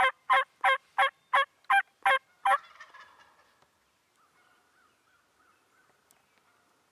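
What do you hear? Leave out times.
Turkey yelping.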